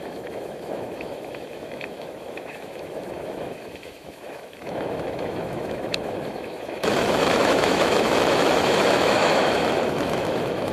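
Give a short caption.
Loud rush of wind buffeting a bike-mounted camera's microphone as the mountain bike travels at speed, mixed with tyre noise on a gravel road.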